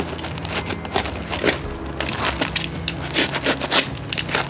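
Small cardboard box being cut and torn open: a run of irregular crackles, snaps and tearing of cardboard and packing tape.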